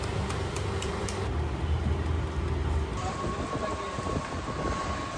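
Steady low mechanical rumble and hum, with a few faint knocks; the hum changes at a cut about two and a half seconds in.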